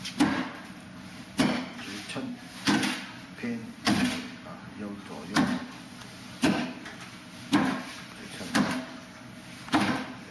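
Forearms and hands striking the arms and trunk of a Wing Chun wooden dummy (mook yan jong). Sharp wooden knocks come about once a second, around ten in all, with lighter taps between them.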